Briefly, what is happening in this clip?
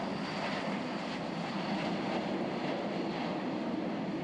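F-4 Phantom fighter jet's twin jet engines in a loud, steady roar as it flies low past.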